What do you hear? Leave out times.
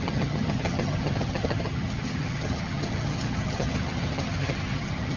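Small clicks, taps and crinkles of a smartphone's cardboard retail box and its plastic shrink-wrap being handled, over a steady low hum.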